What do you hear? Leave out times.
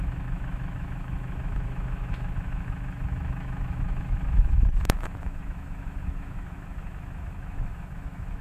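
A van's engine idling steadily.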